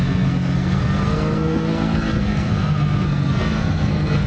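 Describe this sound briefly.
Triumph Street Triple 765 Moto2 Edition's three-cylinder engine heard from the rider's seat, unsilenced 'raw' sound, while riding.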